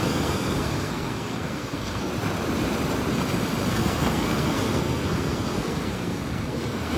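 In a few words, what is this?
ocean waves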